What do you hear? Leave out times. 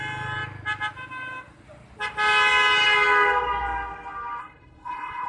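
Electric horn on a motorcycle front end being honked in a series.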